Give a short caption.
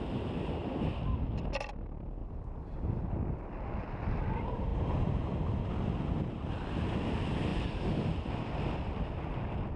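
Airflow of paraglider flight buffeting the harness camera's microphone: a loud, gusting rush of wind noise.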